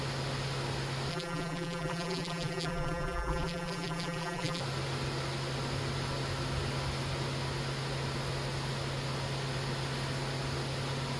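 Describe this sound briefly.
Steady low machine hum over an even hiss, unchanging throughout.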